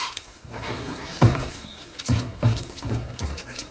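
Zwartbles lambs sucking hard at a feeding bottle: a run of short, low gulping and bumping sounds, about three a second in the second half, the loudest about one and a half seconds in.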